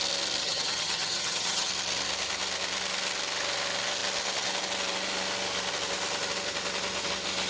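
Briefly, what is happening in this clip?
Supersport pulling truck's diesel engine at full power, pouring black smoke as it drags the weight sled down the track, with a loud, steady rattling drone.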